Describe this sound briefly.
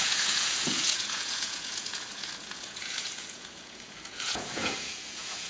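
Butter and olive oil sizzling in a frying pan with trout in it.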